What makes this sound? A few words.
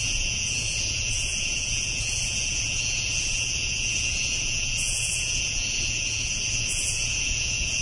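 crickets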